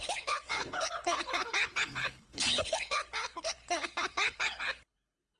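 A woman laughing loudly and hard in rapid bursts, cutting off suddenly about five seconds in.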